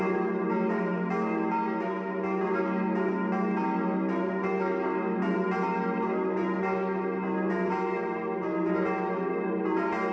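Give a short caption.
Full peal of four steel church bells cast by Böhler of Kapfenberg in 1922, tuned to E-flat, F, G and B-flat, ringing together with their strikes overlapping steadily.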